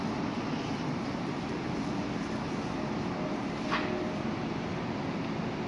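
Long Island Rail Road M7 electric train standing at the platform, its steady rumble and air-handling noise filling the space. A faint thin tone comes in about two and a half seconds in, with a brief sharp sound about a second later.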